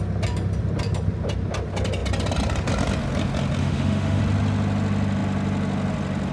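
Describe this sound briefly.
Massey Harris 44 Standard tractor engine running steadily as the tractor is driven.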